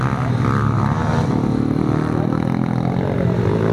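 Pit bike engines revving as the bikes race round the track, their pitch rising and falling with the throttle, one bike close by.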